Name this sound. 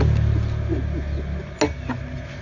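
knife chopping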